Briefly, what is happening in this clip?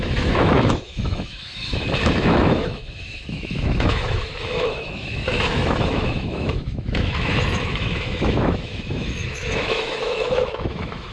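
Wind buffeting the camera microphone and knobby tyres rolling over packed dirt as a mountain bike rides a dirt-jump line.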